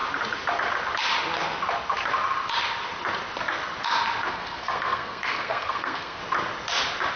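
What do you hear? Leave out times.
Table tennis ball clicking in a fast, continuous rally against a ball robot: sharp pings of the ball bouncing on the table and being struck by a paddle faced with XIOM Janus DF 1.5 rubber, returning topspin.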